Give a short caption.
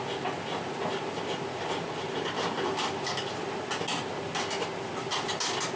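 Scattered clicks and light knocks of a hand screwdriver and small screws being worked out of a washing machine's bottom front panel.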